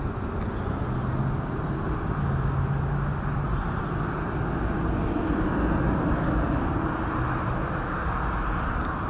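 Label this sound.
engine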